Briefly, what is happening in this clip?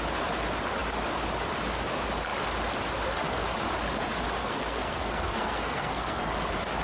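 Small river running steadily over shallow rapids: an even rush of flowing water.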